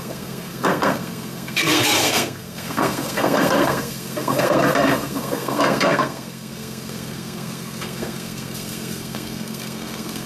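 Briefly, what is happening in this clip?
Wooden spatula stirring boiled rice into frying vegetables in a pot.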